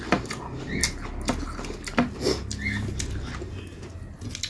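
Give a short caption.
Close-up chewing and mouth sounds of a person eating chicken curry and rice by hand: irregular wet smacks and small clicks, with the occasional crunch.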